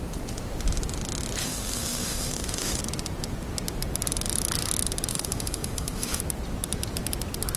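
Spinning reel on a carp rod clicking rapidly and unevenly for several seconds, with wind rumbling on the microphone.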